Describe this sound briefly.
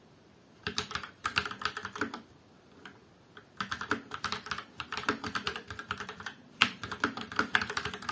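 Typing on an Akko 3087 V2 Horizon mechanical keyboard with linear Akko Pink switches and PBT keycaps: quick runs of key clacks broken by short pauses.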